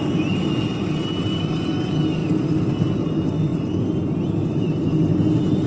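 Steady road and engine noise of a car driving along an asphalt road, heard from inside the cabin, with a low hum and no changes in speed. A few faint, thin, high gliding tones sound over it.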